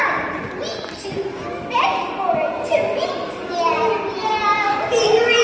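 High-pitched, childlike voices talking and calling out.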